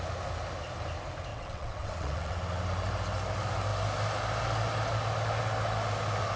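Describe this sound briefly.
Heavy diesel engine of a large work machine running under load, revving up and easing off in several long surges.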